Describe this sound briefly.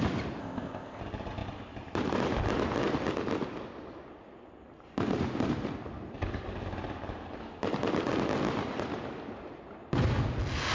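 Aerial firework shells bursting overhead.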